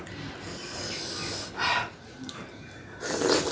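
Mouth slurping and sucking at fish-head meat while eating with the fingers: a short slurp about one and a half seconds in and a longer, louder one near the end.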